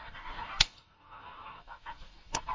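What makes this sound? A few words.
shotgun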